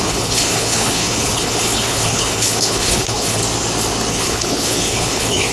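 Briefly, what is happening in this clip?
Outdoor background: a steady low hum with a few faint bird chirps scattered through.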